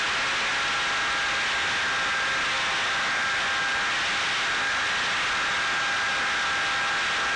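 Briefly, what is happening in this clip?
Electric motor and propeller of a Caipirinha flying-wing FPV plane, heard through its onboard camera: a steady whine under a loud rush of wind.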